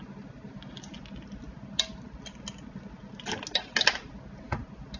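Scattered light clicks and taps of kitchen utensils against a wire-mesh sifter over a mixing bowl as a teaspoon of salt is added, with a quick cluster of taps about three and a half seconds in and a soft thump near the end.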